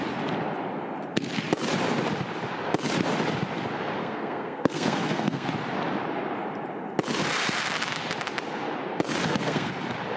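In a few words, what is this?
firework battery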